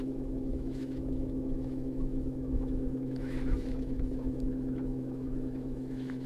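A boat motor hums steadily, with wind rumbling on the microphone. There are a few light clicks as a baitcasting reel is handled close by.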